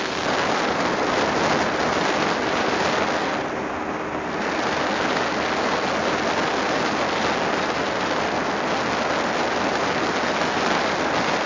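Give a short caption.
Riding noise from a Suzuki SV650 at speed: steady wind rush over the microphone with the V-twin engine running underneath.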